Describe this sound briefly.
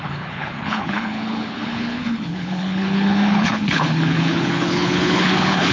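Rally cars at full throttle. A classic Porsche 911's flat-six pulls hard as it approaches.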